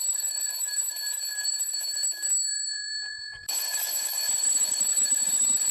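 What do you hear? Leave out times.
Twin-bell mechanical alarm clock ringing loudly and steadily.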